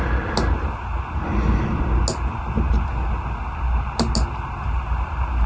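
A few sharp computer mouse clicks against faint room hiss, including a quick double click about four seconds in.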